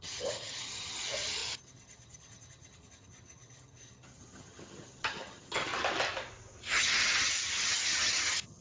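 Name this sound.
spray can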